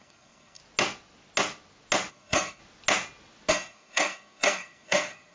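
Small hammer tapping a thin steel pin to drive the shaft out of a Minitrix model train motor's flywheel held in a vise: nine sharp, light metallic taps, about two a second, starting about half a second in.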